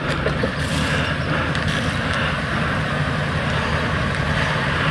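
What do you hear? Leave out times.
Class C motorhome on a Ford chassis creeping along a dirt track at low speed, its engine running with a steady low drone.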